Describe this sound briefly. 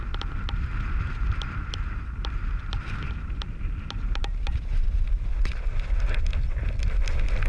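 Wind buffeting the microphone of a dog-mounted action camera as the dog moves over snow, with many irregular sharp clicks and crunches from its movement and harness.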